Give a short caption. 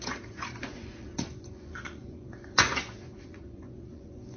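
Light clicks and knocks of plastic toys being handled.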